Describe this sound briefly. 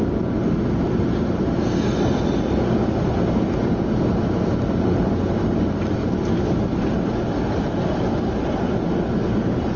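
Steady engine and tyre noise of a vehicle driving on a snow-covered road, heard from inside the cabin.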